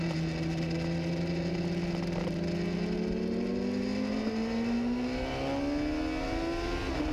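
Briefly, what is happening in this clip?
Kawasaki ZX-10R's inline-four engine at track speed, heard from on the bike: it climbs in pitch under throttle.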